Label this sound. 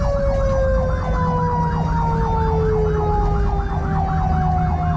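fire siren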